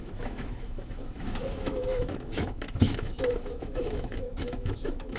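Hard disk drive in a desktop PC clicking and ticking at irregular intervals. The read/write head is knocking about instead of reading the platters, the sign of a failing hard disk.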